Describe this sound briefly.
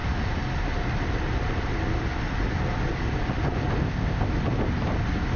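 Steady wind rush on a bicycle-mounted camera's microphone, with the low rumble of road-bike tyres on asphalt, while riding.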